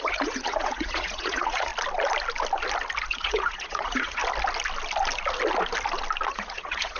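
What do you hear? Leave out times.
Shallow stream running and trickling over stones, a steady babble of open water.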